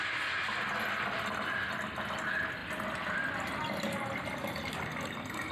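Watery leaf extract poured from a plastic measuring jug into the narrow neck of a plastic bottle: a steady pouring splash that slowly thins and fades as the jug empties.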